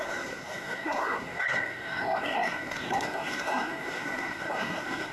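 Indistinct voices of people nearby, chatting in short phrases, with one short, sharp, loud sound a little over a second in.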